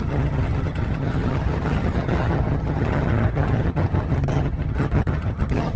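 Tour bus running along the road, heard from on board: a steady, deep engine rumble mixed with road noise.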